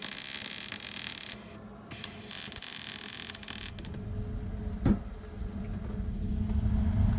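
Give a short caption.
MIG welding on the car's sheet-metal floor pan.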